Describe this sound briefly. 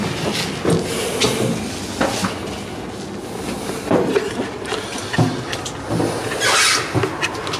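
Irregular footsteps, knocks and rustling from someone passing through a doorway and walking down a spiral staircase, with a few brief swishes of movement.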